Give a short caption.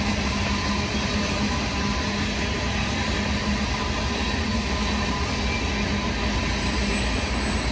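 Freight train of covered grain hopper cars rolling past with a low rumble.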